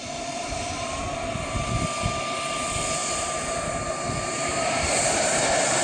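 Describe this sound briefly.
Radio-controlled T-45 Hawk model jet's engine whining and spooling up.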